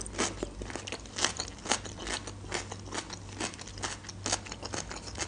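Close-mic chewing of a mouthful of cucumber: irregular crisp crunches and wet mouth clicks.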